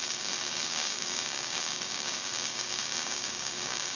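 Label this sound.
welding arc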